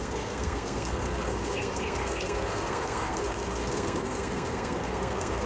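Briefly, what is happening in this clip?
Garden hose spray nozzle on a sprinkler pattern spraying water onto a car's hood.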